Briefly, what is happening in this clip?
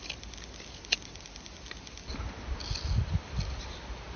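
Small carving knife whittling wood: a string of short scraping cuts and light clicks as thin shavings come off the figure.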